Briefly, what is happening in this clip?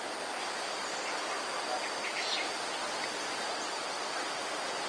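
Tropical forest ambience: a steady high-pitched insect drone over an even hiss.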